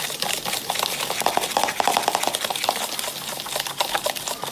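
Wire whisk stirring dry flour in a plastic bowl: a fast run of scratchy clicks as the wires scrape and tap the bowl, loudest about two seconds in.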